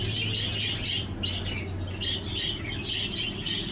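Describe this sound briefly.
Budgerigars chirping.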